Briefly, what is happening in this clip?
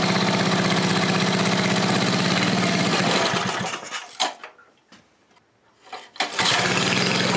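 5-horsepower Briggs & Stratton single-cylinder engine being rope-started after sitting all winter with gas in the tank, primed with carburetor cleaner and on about three-quarter choke.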